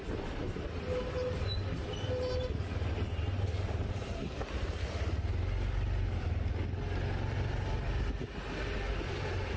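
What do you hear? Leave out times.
Yamaha NMAX 2020 scooter being ridden: its engine running with wind and road noise on the microphone.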